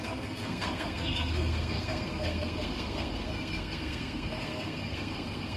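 Steady low rumble over background noise, swelling a little about one and a half seconds in, with faint voices underneath.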